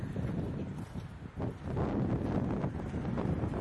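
Wind buffeting the microphone: a low, uneven rushing noise that gets louder about halfway through.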